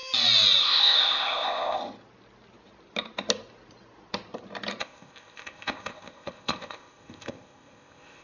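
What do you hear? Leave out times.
Clicks of a drill chuck key.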